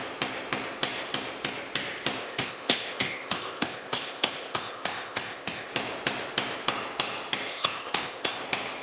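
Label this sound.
power hammer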